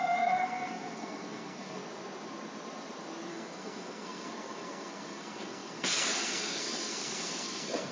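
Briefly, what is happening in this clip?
Meitetsu 100 series electric train standing in a subway station.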